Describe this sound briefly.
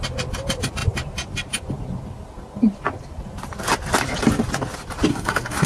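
Hand assembly of a robot lawn mower house.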